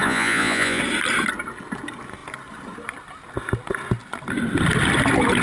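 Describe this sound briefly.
Scuba regulator exhaust heard underwater.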